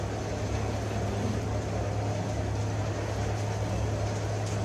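Industrial hot air popcorn popper running: a steady low hum under an even rush of blower noise, with a few faint ticks.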